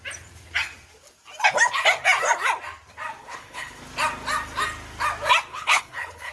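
Several young dogs barking excitedly in greeting, a dense run of short, high calls crowding together from about one and a half seconds in and thinning out near the end.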